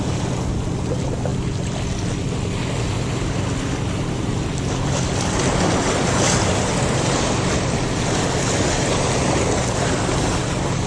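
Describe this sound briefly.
Wind buffeting the microphone over sea waves breaking and washing against rocks; a steady rushing noise with a heavy low rumble.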